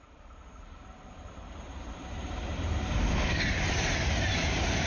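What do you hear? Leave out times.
An Avanti West Coast express train passes at speed.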